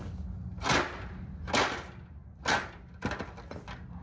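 Three hard, sharp blows about a second apart, striking a TV set's casing as it is smashed apart to free its speakers.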